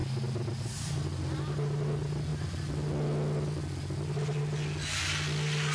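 Dark-ride vehicle and its effects sound: a loud, steady low droning hum with several overtones. About five seconds in, a rushing hiss joins it.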